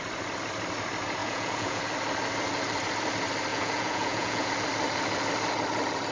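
Audi 3.0 V6 petrol engine, converted to sequential LPG, idling steadily, heard from over the open bonnet.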